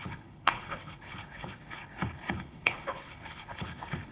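Chef's knife chopping fresh mint and coriander leaves on a wooden cutting board: a run of sharp knife strikes on the board, about two to three a second.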